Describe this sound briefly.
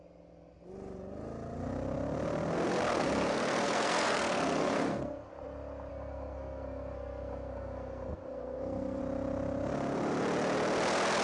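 Supercharged 5.0-litre V8 of a Range Rover Velar SVAutobiography heard right at its quad exhaust tips on the move: two hard accelerations, each a rising, loud blare that cuts off sharply, between stretches of steady cruising.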